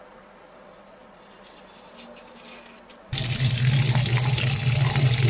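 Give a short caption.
Tap water running into a stainless steel sink and splashing over a charger face plate as it is rinsed.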